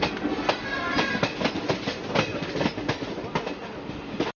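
Wheels of a moving passenger train clattering over rail joints and points, heard from aboard the coach as a rapid, uneven run of clicks over a steady rumble. The sound cuts out for a split second near the end.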